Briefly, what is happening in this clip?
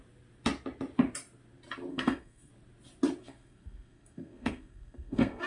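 Irregular light clicks and knocks of a smokeless electric grill's glass-and-plastic lid and parts being handled, lifted and set back down on the grill.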